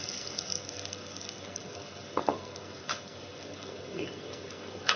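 Beaten eggs sizzling softly in butter and oil in a hot frying pan, the sizzle settling after the pour. Three sharp clicks of utensils come in the second half.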